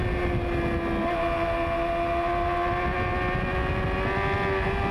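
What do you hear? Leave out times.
Yamaha middleweight race bike's engine running hard at high revs, its pitch sinking and climbing with throttle and gear changes.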